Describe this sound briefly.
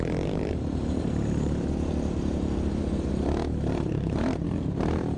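Yamaha Raptor 700R sport quad's single-cylinder engine running hard at riding speed, its pitch rising and falling again and again as the throttle is worked, heard close up from the rider's seat.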